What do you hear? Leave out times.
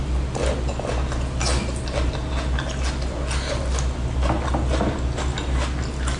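Close-up chewing and biting of food eaten by hand: rice, fried milkfish and raw green vegetables. There are several sharp crunches, and a steady low hum runs underneath.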